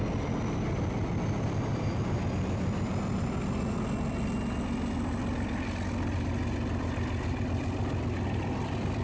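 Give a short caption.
ALCO RS-32 diesel-electric locomotive working under load as it passes, its turbocharged V12 engine giving a deep, pulsing rumble, with a high turbocharger whine that climbs steadily in pitch.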